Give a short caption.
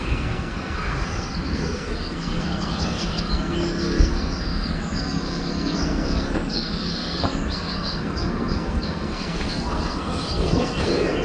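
Open-air ambience with small birds chirping and an on-and-off faint low hum.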